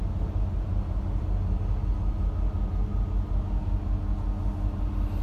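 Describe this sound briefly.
Tug boat's diesel engines running, a steady low rumble heard from inside the wheelhouse, with a faint steady hum alongside.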